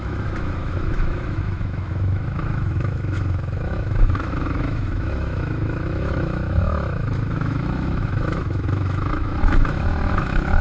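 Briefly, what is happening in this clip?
Dirt bike engine running as the bike rides a rough dirt trail, its note rising and falling with the throttle.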